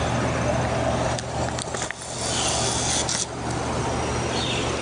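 A steady low machine hum, like a motor running, with a few faint clicks and knocks over it.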